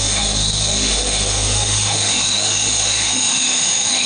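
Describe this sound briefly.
Outdoor ambience of insects trilling in short repeated pulsed bursts over a steady low rumble.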